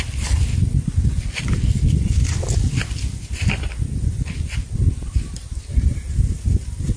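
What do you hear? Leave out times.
Garden hoe scraping and chopping through dry soil, weeds and corn stalks in irregular strokes.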